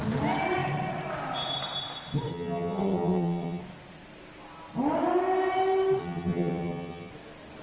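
Volleyball players shouting and yelling during play in a large indoor hall, in three bursts of long drawn-out calls, the last the loudest. A sharp hit, likely the ball being struck, comes just under half a second in.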